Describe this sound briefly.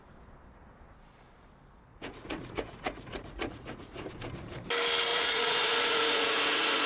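Benchtop table saw running and ripping a strip of dark hardwood, a steady motor hum under the cutting noise.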